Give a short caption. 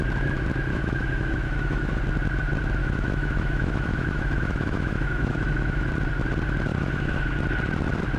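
Motorcycle running steadily at low, even revs while rolling downhill on a dirt road, with a steady high whine over the engine.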